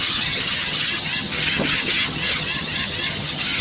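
A mixed flock of songbirds (chickadees, titmice, wrens and blue jays) scolding all at once, a dense overlapping chatter of short, high chirps. It is a mobbing chorus, the alarm small birds raise when something has disturbed them in a tree.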